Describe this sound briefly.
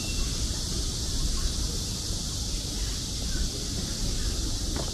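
Outdoor street ambience.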